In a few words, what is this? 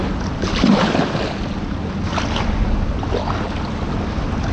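kayak paddle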